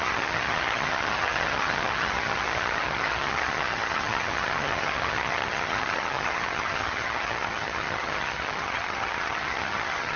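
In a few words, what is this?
applause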